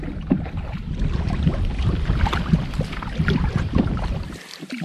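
Canoe being paddled on a lake: irregular paddle strokes and water splashes over wind rumbling on the microphone. The wind rumble drops away suddenly near the end.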